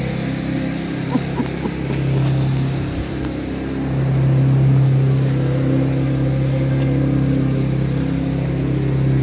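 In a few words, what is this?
motor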